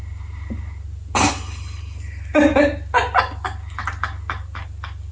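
A woman laughing: a run of short bursts of laughter starting a little past halfway through and trailing off, after a single breathy burst earlier on.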